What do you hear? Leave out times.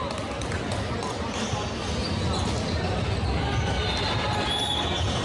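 Gym noise during an indoor volleyball match: sneakers squeak briefly on the hardwood court now and then, balls hit and bounce, and players and spectators call out, all echoing in the large hall.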